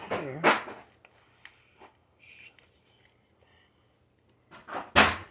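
Handling noise from a metal slinky coil and plastic toy parts being worked by hand at a table, with two sharp knocks: one about half a second in and a louder one near the end. A short voice sound comes just before the first knock.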